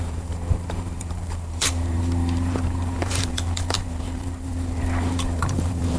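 An airsoft sniper rifle fires once with a sharp crack about one and a half seconds in, followed by lighter clicks and rustling as the rifle is handled, over a steady low hum.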